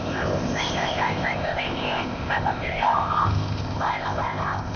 Sanmin Rd., Luzhou Dist., New Taipei City - Election-related Activities publicity
New Taipei City, Taiwan, January 2012